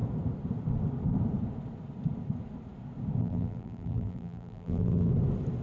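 Thunder rumbling over rain, swelling into a louder peal about four and a half seconds in.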